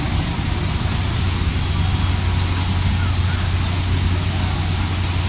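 Steady low drone of a large cruise ship passing close by, with an even hiss of outdoor noise over it.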